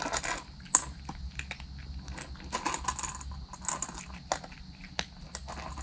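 Cat crunching food from a stainless steel bowl: a quick, irregular run of small crunches and clicks.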